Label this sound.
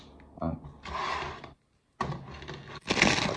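food packaging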